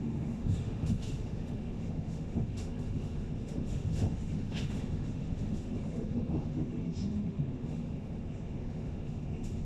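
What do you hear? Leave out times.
Interior sound of a 2019 MAN 18.310 city bus with its MAN E2866 straight-six CNG engine and Voith automatic gearbox, running with a steady low drone. Short rattles and clicks from the bodywork come and go throughout.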